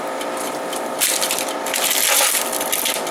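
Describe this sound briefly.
Kitchen tongs clinking and scraping against a stainless steel bowl as chicken wings are dunked in sauce: irregular sharp clicks and clanks, a few bunched together in quick succession, over a faint steady hum.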